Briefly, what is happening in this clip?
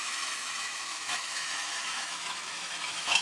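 A battery-powered Thomas & Friends Percy toy engine runs along plastic track, its small electric motor and gears giving a steady whine. Now and then there are short bursts of light plastic clicking and clatter from the engine and the loader set.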